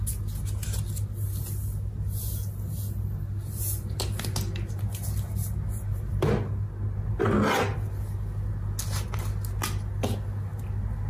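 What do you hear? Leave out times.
Scattered light clicks and taps of small plastic glitter pots and glass bowls being handled, a few sharper knocks among them, over a steady low hum.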